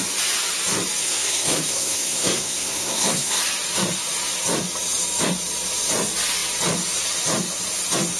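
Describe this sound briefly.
BR Standard Class 2MT 2-6-0 steam locomotive No. 78019 working a train.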